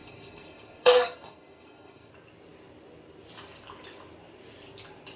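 A single loud clank of stainless steel kitchenware with a brief ring about half a second in, then light clicks and scraping of a spoon working spiced mint-coriander water through a steel mesh strainer, the liquid trickling into the bowl below.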